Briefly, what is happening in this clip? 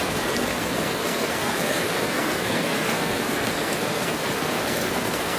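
Heavy rain falling steadily, an even hiss that holds at one level throughout.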